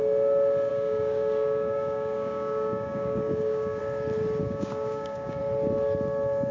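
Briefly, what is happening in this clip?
Federal Signal 2T22 dual-tone outdoor warning siren sounding its steady alert signal: a chord of two held tones that does not rise or fall in pitch, its loudness swelling and fading slowly.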